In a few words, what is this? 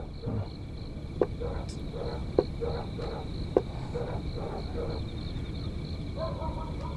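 cricket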